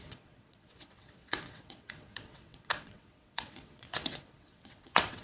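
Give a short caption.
Stiff sticker sheet and card being handled as sticker pieces are peeled off the backing.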